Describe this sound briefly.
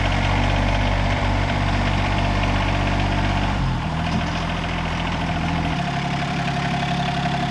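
Compact tractor engine running under load while its front loader moves and dumps sawdust. The engine speed drops and rises a few times.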